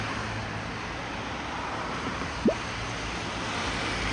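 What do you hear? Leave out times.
Steady road traffic noise from cars passing on a street.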